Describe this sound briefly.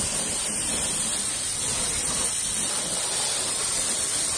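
High-pressure washer jet hissing steadily as it blasts mud off a truck's steel toolbox and leaf-spring suspension.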